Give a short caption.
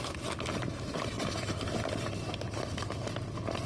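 Plastic mailer bag crinkling and crackling as it is handled and opened by hand, a dense run of small crackles.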